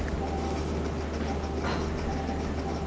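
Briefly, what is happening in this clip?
Pencil scratching on paper as a line is drawn slowly, with a few faint ticks.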